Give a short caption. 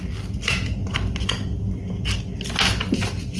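A sheet of paper rustling and being creased as it is folded and pressed flat by hand, in several short swishes and scrapes.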